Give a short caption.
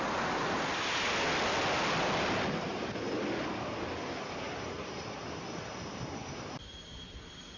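F/A-18 Super Hornet twin jet engines whining steadily on the carrier catapult, with high turbine tones that slowly fall.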